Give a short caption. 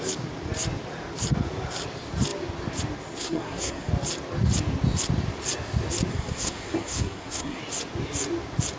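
Mechanical pencil scratching on vellum board in short, irregular strokes.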